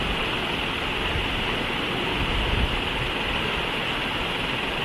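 Steady background hiss with a low rumble underneath, even and unchanging, with no distinct events.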